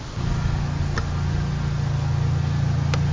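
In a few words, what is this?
rat trap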